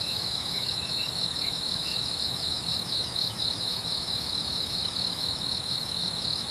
水上巷桃米里, Puli Township - In the grass
Early morning, Bird sounds, Insect sounds, In the grass, Chicken sounds
Zoom H2n MS+XY
Nantou County, Puli Township, 水上巷, June 2016